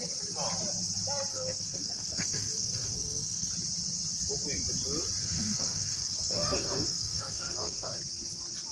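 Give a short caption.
Steady, high-pitched chorus of insects chirring without a break, with faint distant voices and a low hum underneath.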